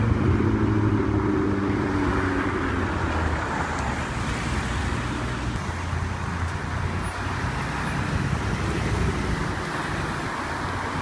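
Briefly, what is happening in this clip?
Cars driving past at low speed on a wet street, engines running, including Audi R8 supercars pulling past with a low engine drone.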